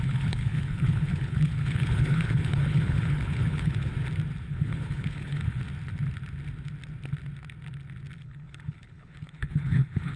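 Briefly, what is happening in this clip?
Snowboard riding through fresh powder, with wind rushing over the camera.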